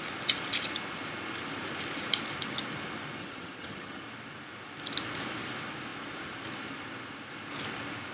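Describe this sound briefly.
Aluminium foil crinkling and crackling in the hands as it is folded and wrapped around a fingertip, in irregular bursts of small sharp crackles.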